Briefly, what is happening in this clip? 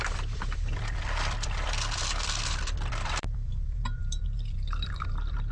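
Pour-over coffee being made.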